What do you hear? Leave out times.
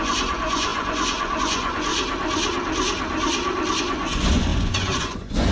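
Ford 460 big-block V8 running at idle, cold and warming up.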